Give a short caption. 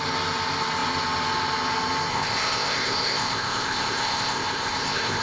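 Scattered knocks and clicks.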